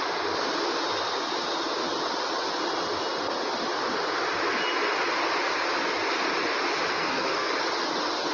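Steady rushing hiss with one sharp click about three and a half seconds in.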